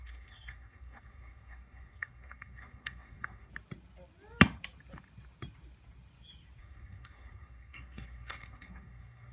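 A machete cutting thin green stems: one sharp chop about halfway through, among scattered light ticks and taps as the stems are handled.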